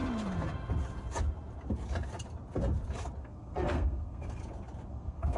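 A few scattered knocks and clicks from footsteps on terracotta roof tiles and tools being handled, spaced unevenly about a second apart. It opens with the last of a falling whoosh.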